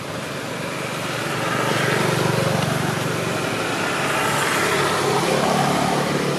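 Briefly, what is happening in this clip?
A motor vehicle driving past.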